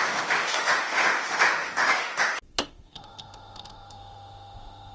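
Audience applauding, thinning out and cut off abruptly about two and a half seconds in. After that comes a faint steady hum of several held tones with a few soft clicks.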